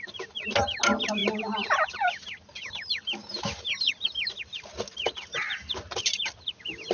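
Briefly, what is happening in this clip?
Grey francolin chicks peeping in a rapid run of short, falling chirps, mixed with lower clucking notes.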